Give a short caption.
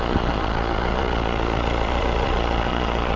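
Case IH tractor's diesel engine running steadily.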